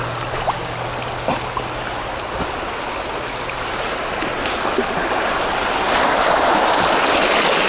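Rushing water of a river riffle, growing louder about six seconds in, with light drips and splashes from a kayak paddle.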